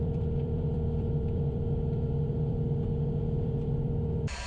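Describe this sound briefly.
Engines heard from inside the cabs of farm machines.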